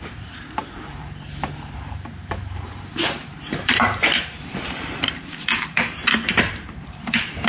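Irregular sharp metallic clicks and clinks, starting about three seconds in, from a steel bar worked against the shift rails in the open shift opening of a Tremec T56 Magnum transmission, trying to move a gearbox that is stuck in gear.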